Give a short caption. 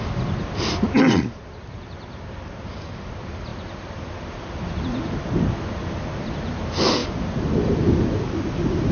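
Low, uneven rumble of an approaching MLW FPA-4 diesel passenger locomotive moving slowly.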